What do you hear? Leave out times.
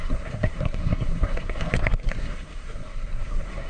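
Rumble and rattling clatter of a Giant Trance X3 mountain bike rolling over a rough, rocky dirt trail, with wind buffeting a chest-mounted camera's microphone.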